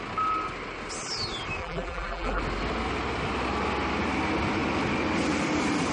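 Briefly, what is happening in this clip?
Caterpillar 140K motor grader's diesel engine running as the machine reverses.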